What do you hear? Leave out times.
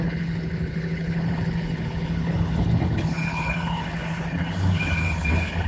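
MAN swap-body truck's diesel engine running at low revs while the truck manoeuvres slowly under a swap body.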